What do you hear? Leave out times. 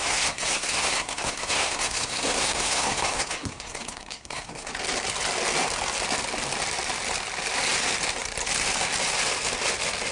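Parchment paper crinkling and rustling as it is lifted and folded into a chute, with loose baked granola sliding off it into a stainless steel mixing bowl. The crackling goes on almost without a break, dipping briefly a few times.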